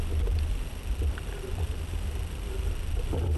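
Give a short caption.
Underwater sound picked up by the camera: a steady low water rumble with scattered clicks and knocks.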